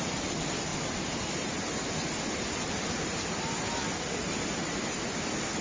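Steady rushing of a muddy river in full flood, its fast, churning water making an even, unbroken noise.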